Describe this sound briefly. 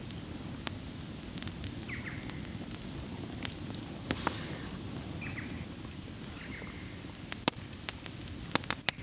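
Close-up eating sounds: a man chewing beef rib meat.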